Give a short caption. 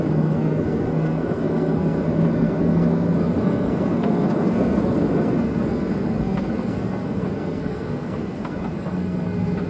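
Steady engine hum and whine of a Boeing 737-800's CFM56-7B turbofans at taxi power, heard inside the passenger cabin.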